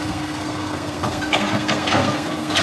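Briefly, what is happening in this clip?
Komatsu PC200 hydraulic excavator's diesel engine running with a steady hum.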